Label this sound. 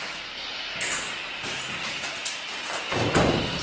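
radio static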